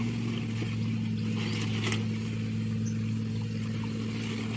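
A small engine drones steadily at an even pitch, with a couple of short wet rustles about one and a half seconds in as a fish-trap net is hauled into a wooden boat.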